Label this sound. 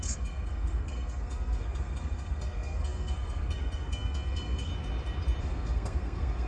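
train horn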